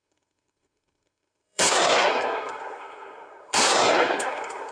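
Two shots from a scoped rifle, about two seconds apart, each followed by a long fading tail.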